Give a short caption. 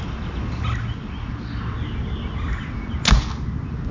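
A compound bow shot as a paper-tuning test.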